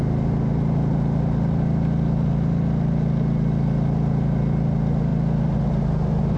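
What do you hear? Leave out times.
Motorcycle engine running at a steady cruise, its pitch holding even, with a rush of wind noise underneath.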